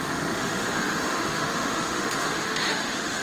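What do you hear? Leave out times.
Small gas backpacking stove burner running under a pot with a steady, loud rushing noise.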